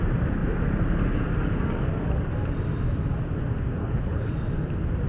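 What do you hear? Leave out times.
Steady city street traffic noise: a continuous low rumble of passing motorbikes and cars, with no single event standing out.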